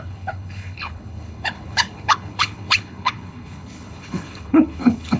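Pembroke Welsh corgi yipping and whimpering in play: a quick run of about six short, high yips around the middle, then a few lower, shorter sounds near the end.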